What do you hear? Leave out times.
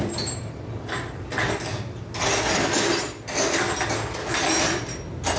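Irregular clinks, knocks and scrapes of hand tools and a car AC compressor being handled on a workbench, while a circlip is worked on to free the compressor's clutch coil.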